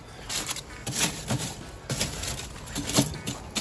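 Lump charcoal clinking and shifting as wood chunks are pushed down into the coals of a kamado grill by hand and with a metal tool: a string of irregular knocks and scrapes.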